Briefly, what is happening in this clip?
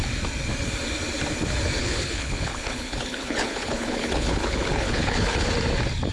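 Wind buffeting the camera microphone over the rolling noise of a YT Jeffsy 29 mountain bike's tyres on a fast dirt trail descent.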